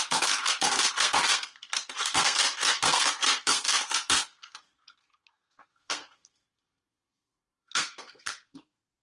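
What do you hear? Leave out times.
Nerf foam-dart blasters being fired as fast as possible, giving rapid sharp clicking shots. There are two long runs of shots in quick succession.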